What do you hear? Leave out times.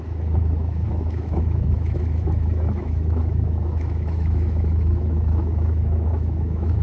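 Boat engine running with water and wind noise while cruising on the river.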